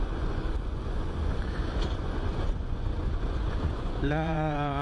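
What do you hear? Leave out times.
Chinese motorcycle's engine running steadily at cruising speed, under heavy wind noise on the helmet microphone.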